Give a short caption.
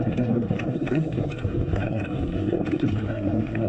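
Underwater water noise heard through an action camera's housing during a scuba dive: a dense, low, churning rumble and gurgle.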